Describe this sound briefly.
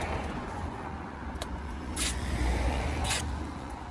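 Steel brick trowel scraping and tapping on wet mortar and brick while joints are worked in, with sharp clicks and repeated scraping strokes.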